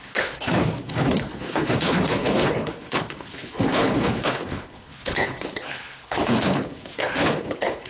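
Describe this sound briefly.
Split firewood being unloaded by hand from a pickup bed and tossed onto a woodpile.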